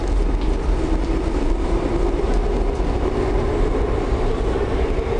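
Steady low rumble and hum inside a Korean metro subway car, with a faint steady drone strongest in the middle. The car is standing at a station platform with its doors open.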